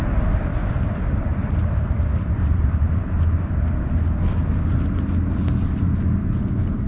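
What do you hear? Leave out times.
Steady low outdoor rumble with a faint hum, unchanging throughout, with no distinct sound standing out.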